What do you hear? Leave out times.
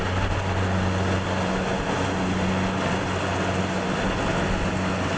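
Kubota DC-70 combine harvester's diesel engine and threshing machinery running steadily, a loud machine drone with a pulsing low hum.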